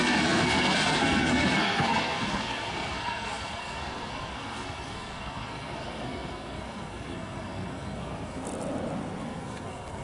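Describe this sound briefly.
Passenger train passing close by, its coaches rumbling over the rails.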